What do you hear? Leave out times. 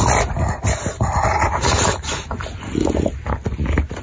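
English bulldog breathing noisily and grunting while it bites and tugs at a blanket, with fabric rustling and irregular soft clicks of mouthing throughout.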